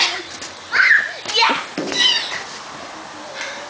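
Young children's voices: several short, high-pitched calls and squeals in the first half, then quieter.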